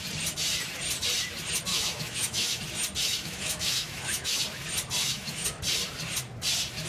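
Rapid, regular bursts of hissing air, about two or three a second, typical of pneumatic valves exhausting on an automated machine cycling quickly.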